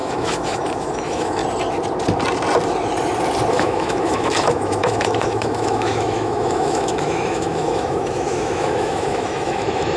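Old clay bricks knocking and clinking against each other as they are set in place by hand, with one knock about two and a half seconds in and a quick run of sharp clacks about four and a half to five and a half seconds in, over steady outdoor background noise.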